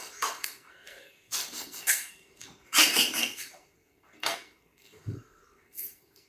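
Close-up eating sounds: wet mouth smacking and slurping of soup in a string of short bursts, the loudest about three seconds in.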